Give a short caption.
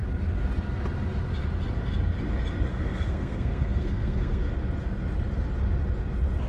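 Long double-stack container freight train rolling slowly across a level crossing: a steady low rumble of wheels and cars, heard from inside a car.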